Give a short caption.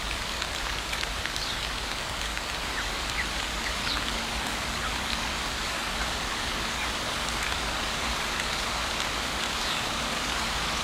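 Steady, even hiss of forest ambience.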